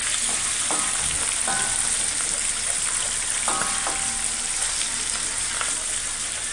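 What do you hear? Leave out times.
Hot oil sizzling steadily as whole fish deep-fry in a wok on a gas stove, a bright continuous hiss with occasional light clicks.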